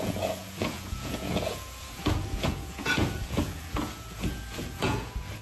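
Metal spoon stirring and scraping sliced onions and green chillies as they sauté in coconut oil in an aluminium pot, a steady sizzle under irregular clinks and scrapes of the spoon against the pot. It cuts off suddenly near the end.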